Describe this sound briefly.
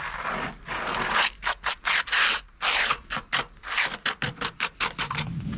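Ash being scraped out of a wood-burning stove.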